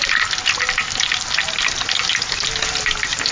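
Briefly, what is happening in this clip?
Pork belly deep-frying in a wok of hot oil: a steady sizzle thick with small crackles and pops.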